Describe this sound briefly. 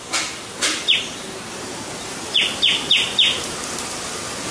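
A bird calling with short, sharp chirps that drop quickly in pitch, some single and some in quick runs of three or four, over a steady hiss of background noise.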